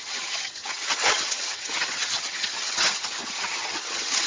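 Bubble wrap rustling and crinkling as it is handled and pulled off a boxed item, a steady run of small crackles.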